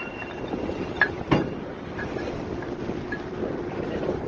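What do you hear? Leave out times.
Wind buffeting the microphone on an open ship's deck.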